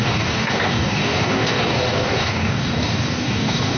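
Steady low rumble of background traffic noise, with a few light clinks of bowls and utensils.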